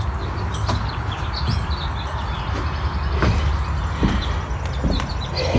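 Small birds chirping in quick, short notes over a steady low rumble of wind on the microphone, with a few soft footsteps on the wooden subfloor.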